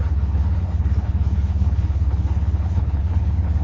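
1951 Jaguar XK120's straight-six engine idling steadily, with an even low pulsing beat.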